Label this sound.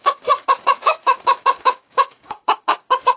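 animals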